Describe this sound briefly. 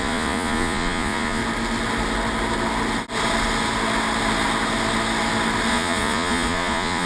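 Can-Am Renegade 800 XXC ATV's V-twin engine running under way, its pitch rising and falling a little with the throttle, under a steady rushing noise.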